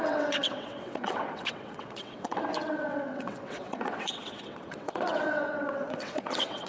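Tennis rally: sharp racket strikes and ball bounces about every second, with a player's drawn-out grunt falling in pitch on three of the shots.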